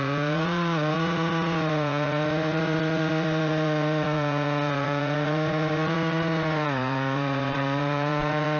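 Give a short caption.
Husqvarna 445 chainsaw's two-stroke engine running at full throttle while the chain cuts through a large log.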